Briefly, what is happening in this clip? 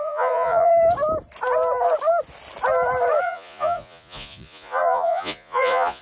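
Beagle rabbit hounds baying on a scent trail.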